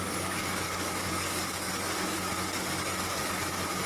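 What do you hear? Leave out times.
Minced-meat patties frying in oil in a wok, a steady sizzle over a low hum.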